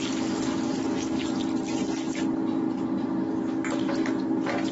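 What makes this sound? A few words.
pouring water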